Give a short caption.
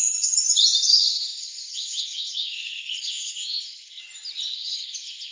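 Recorded forest birdsong.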